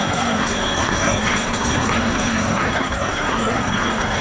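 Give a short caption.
Busy city street: car traffic and the chatter of people around, at a steady level.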